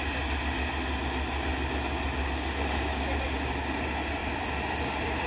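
Rice combine harvester running steadily as it cuts paddy, a continuous engine and machinery drone with no change in pace.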